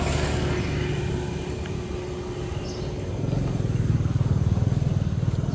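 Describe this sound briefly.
A motor vehicle passing.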